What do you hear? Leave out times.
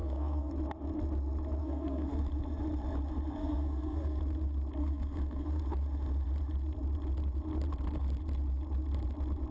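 Loud, steady low rumble of wind buffeting and riding vibration on a bike-mounted action camera's microphone, with a few brief knocks as the bike goes over bumps.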